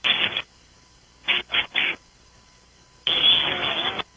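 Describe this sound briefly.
A voice received on 20-metre single-sideband coming through the radio's audio in four broken stretches, thin and telephone-like with no treble from the receive filter, with dead gaps between them.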